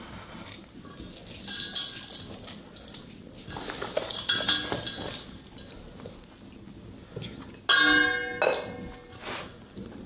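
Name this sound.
seasoning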